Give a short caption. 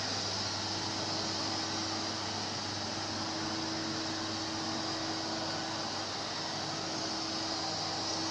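Powerwash SC2A walk-behind electric floor scrubber running while scrubbing: its brush and suction motors give a steady whir with a low hum.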